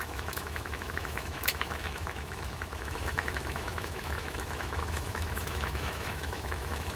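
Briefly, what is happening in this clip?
Mala hotpot bubbling at a steady simmer, a fine continuous crackle, with a few light clicks and taps as a plastic bottle of makgeolli is opened and poured into a stainless steel bowl.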